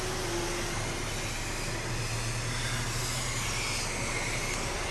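Volvo car's running engine and road noise heard from inside the cabin: a steady low hum under an even rush of noise.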